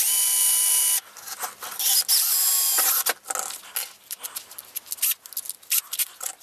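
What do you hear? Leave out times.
Bosch cordless drill running in repeated short bursts of whine, drilling a hole in an aluminium bar, with clicks and knocks of handling the drill and workpiece between bursts.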